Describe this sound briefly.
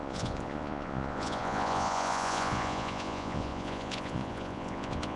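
Steady road and wind noise inside a moving car, with scattered light taps and knocks on the windshield as the wipers sweep.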